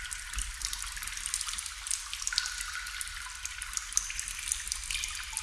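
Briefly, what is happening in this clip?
Water drops falling into water: a dense, irregular patter of small drips and plinks, many of them with a brief ringing pitch.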